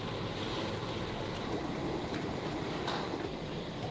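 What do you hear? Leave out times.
Busy commercial kitchen: high-flame gas wok burners running steadily, with metal ladles knocking against woks now and then.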